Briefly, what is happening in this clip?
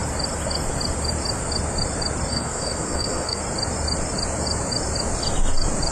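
Cicadas shrilling in a steady, high, continuous buzz.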